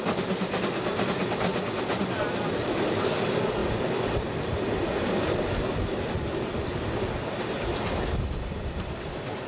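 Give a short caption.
Queensland Railways A10 class steam locomotive No. 6 running along the line, heard from its own tender: a rapid rhythmic clatter of wheels and exhaust, with two brief hisses.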